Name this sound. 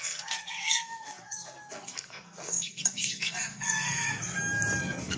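rooster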